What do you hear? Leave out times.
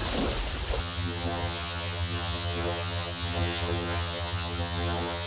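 Wind over a lake with small waves lapping.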